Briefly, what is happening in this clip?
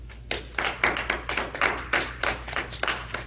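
A brief round of hand clapping.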